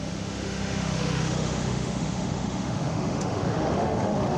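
A motor vehicle engine running steadily and passing close by, growing louder to a peak near the end, then beginning to fade.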